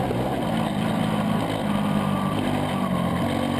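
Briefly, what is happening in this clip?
Caged dirt kart's single-cylinder Briggs & Stratton Animal engine heard onboard.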